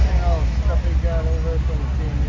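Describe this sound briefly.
Vintage Volkswagen Beetles and buses driving slowly past with a steady engine rumble. Horns give short toots several times.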